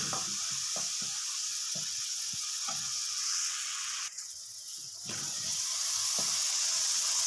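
Crushed small onions frying in hot oil in a metal kadai, with a steady sizzle and a wooden spoon scraping and tapping against the pan as it stirs. The sizzle drops away briefly for about a second near the middle.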